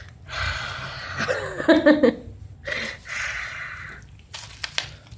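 Bubble wrap crinkling and rustling in two spells as a ferret wriggles and rolls on it, with a short stuttering vocal sound about two seconds in and a single sharp click near the end.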